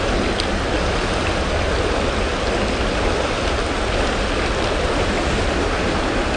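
Steady rushing of a mountain stream's water, with a faint click about half a second in.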